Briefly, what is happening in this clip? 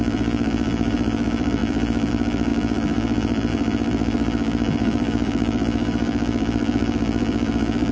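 Small engine running steadily at one constant speed, with a fast even pulse, driving the pump that forces water down the drill pipe, flushing mud up around the pipe as it is turned into the ground.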